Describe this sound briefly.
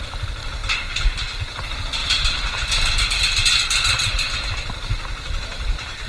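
Motorcycle ridden slowly with its engine running at low revs, over scattered clanks and rattles from the slatted metal deck of a suspension bridge.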